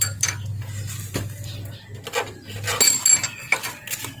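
Hammer striking a socket used as a drift to seat a new oil seal, giving sharp metallic clinks: a few light taps at first, then two loud ringing strikes about three seconds in and smaller taps after. A faint steady low hum lies under the first half.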